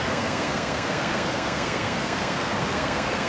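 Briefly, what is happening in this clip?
Rushing whitewater of a river rapid: a steady, unbroken rush of water.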